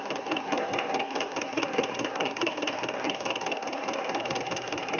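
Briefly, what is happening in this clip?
Metal lathe turning a cast steam-engine column with a carbide tool.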